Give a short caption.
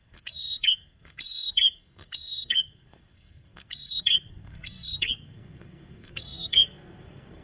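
Caged tailorbird calling.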